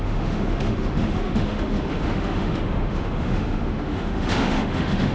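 Steady outdoor city ambience, mostly a low traffic rumble, with a brief louder rush of noise about four seconds in.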